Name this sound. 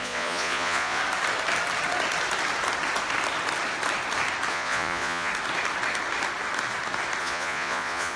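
applause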